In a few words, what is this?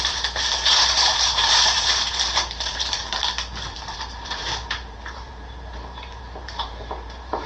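plastic wrapper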